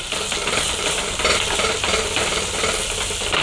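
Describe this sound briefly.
Sliced onions and green chillies sizzling in hot coconut oil in a pan while a spatula stirs and scrapes them.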